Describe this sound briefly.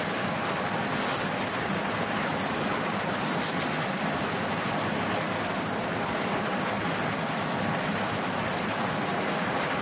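Sikorsky S-61 helicopter running on the deck with its rotors turning: the steady, unchanging din of its twin turboshaft engines and rotors, dominated by a strong high-pitched hiss.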